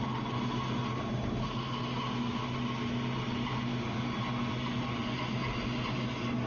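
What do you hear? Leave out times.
Vertical bandsaw with a 6 mm blade running and cutting a circle in a wood block on a circle-cutting attachment.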